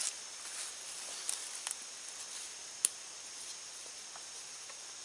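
A few light clicks and knocks of a large blade and a green wooden stick being handled, with one sharp click about three seconds in, over a steady high drone of insects.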